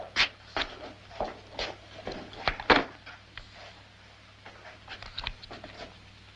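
A string of light knocks, clicks and rustles from people handling things and moving in a wooden room, about a dozen in the first three seconds and a quieter cluster near the end.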